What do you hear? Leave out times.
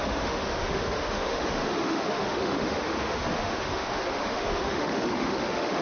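Shallow, rocky mountain trout stream rushing steadily over stones and through riffles.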